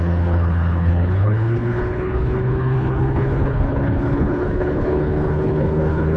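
Small outboard motor running with the boat under way. Its pitch steps up about a second in as the throttle is opened, then keeps climbing slowly as the boat gains speed.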